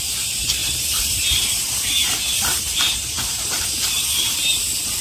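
Damp potato starch rubbed through a metal mesh sieve with a wooden spoon: a soft, scratchy hiss that comes in repeated scraping strokes. The starch is still slightly moist, which makes it easier to push through.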